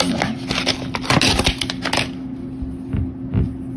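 Plastic packaging crinkling and crackling as a pair of pointed tweezers is pulled out of its sleeve: a quick run of crackles for about two and a half seconds, then it goes quiet apart from a faint low hum.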